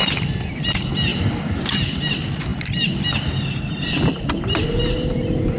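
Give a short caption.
A bird chirps over and over through the first part, with a few sharp clicks.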